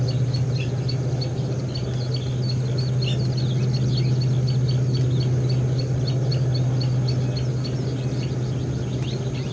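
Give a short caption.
Birds chirping: many quick high chirps throughout.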